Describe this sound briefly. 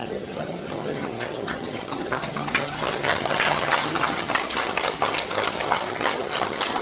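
A room of people clapping.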